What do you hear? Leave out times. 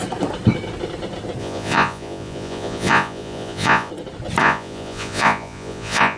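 Chef's knife slicing a cucumber on a wooden cutting board, each cut ending in a sharp knock of the blade on the board.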